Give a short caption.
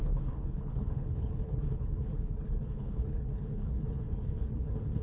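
Electric S-Bahn train running, heard from inside the carriage: a steady rumble of wheels on track with a constant hum over it. A few sharp clicks come through.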